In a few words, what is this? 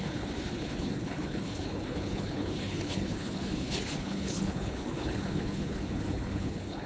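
scrubbing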